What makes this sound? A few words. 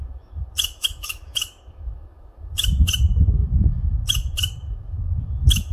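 squirrel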